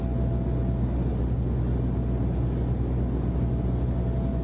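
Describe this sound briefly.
Airliner cabin noise: a steady low drone of engines and cabin air, with a faint higher whine that keeps breaking off and returning.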